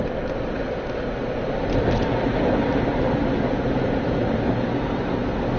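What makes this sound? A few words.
car interior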